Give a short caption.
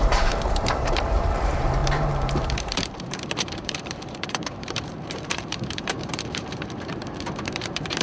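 Large hailstones striking a moving car: sharp, irregular knocks over the rumble of the drive.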